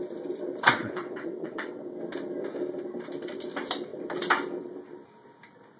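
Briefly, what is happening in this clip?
Plastic pop bottle cap clicking and skittering on a hard kitchen floor as it is flicked and batted about.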